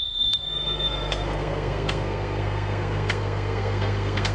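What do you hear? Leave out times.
The Green Climber LV500 Roboflail's engine running steadily after starting.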